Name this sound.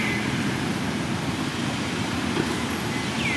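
bird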